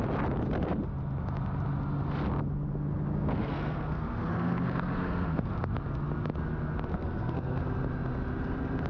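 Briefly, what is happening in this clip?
Motor vehicle driving on a snow-covered road: a steady engine hum over low road and wind rumble.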